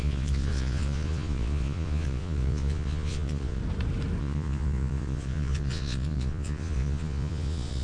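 Wind buffeting the microphone: a steady low rumble, with a few light clicks in the middle.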